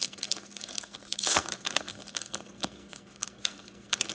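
Foil trading-card pack wrapper crinkling and tearing as it is ripped open by hand, an irregular run of crackles with the loudest burst about one and a half seconds in.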